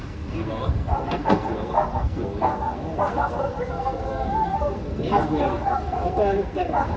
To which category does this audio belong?
Sound effects > Animals